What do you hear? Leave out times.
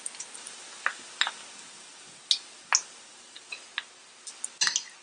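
Hot oil sizzling with irregular crackles and pops as gram-flour-coated peanuts deep-fry, while a perforated steel skimmer stirs them and lifts a batch out of the oil.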